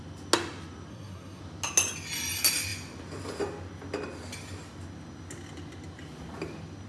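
Steel spoon clinking a few times against a glass mixing bowl, with sharp clicks about half a second, one and a half and two and a half seconds in, then a hand rubbing and scraping flour in the glass bowl.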